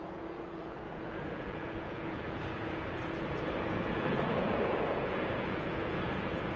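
Airbus A350-900's Rolls-Royce Trent XWB jet engines running on the runway: a steady whine with one held tone, and a rumble that swells louder about two and a half to three and a half seconds in.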